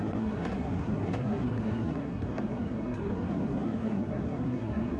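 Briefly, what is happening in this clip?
Steady cabin noise in an Airbus A380 seated over the wing: the Rolls-Royce Trent 900 turbofans and airflow past the fuselage, a constant loud rush with a strong low drone underneath.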